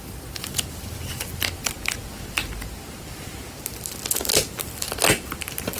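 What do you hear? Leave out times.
Sticky slime and slime-covered rubber balloons squeezed by hand: a steady run of wet crackling and small pops.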